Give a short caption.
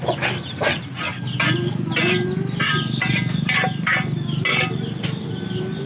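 Chickens clucking.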